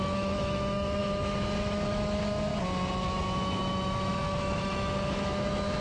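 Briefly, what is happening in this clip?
A 125cc KZ shifter kart's single-cylinder two-stroke engine at full throttle, heard onboard.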